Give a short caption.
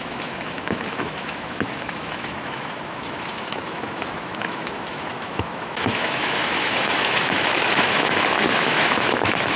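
Rain pattering.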